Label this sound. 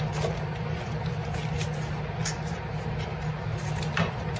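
handling noise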